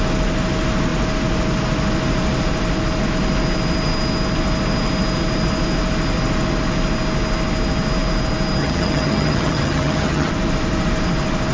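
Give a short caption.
Helicopter in flight, heard from inside the cabin: a steady, loud rumble of rotor and engine with a constant whine held at one pitch.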